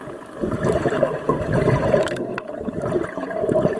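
A scuba diver's exhaled bubbles bubbling out of the regulator underwater, a long burst starting about half a second in, easing briefly past the middle, then picking up again.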